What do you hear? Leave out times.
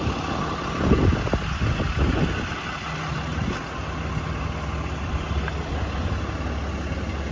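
A Ram 4500's 6.7-litre Cummins inline-six turbo-diesel idling steadily, with a few dull thumps over it.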